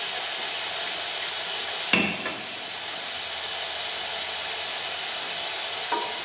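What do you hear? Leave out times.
Transmission oil pouring out of the drain hole of a Cat D7G dozer into a vacuum drain canister, a steady rushing hiss.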